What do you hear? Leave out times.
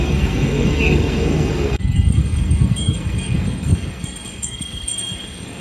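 Chimes ringing in short, clear, high tones, struck again and again at irregular intervals over a low steady background rumble.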